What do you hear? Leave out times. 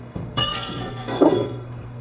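Iron weight plates clanking and ringing as they are taken off a barbell's sleeves and set down, several separate clanks at irregular moments, over a steady low hum.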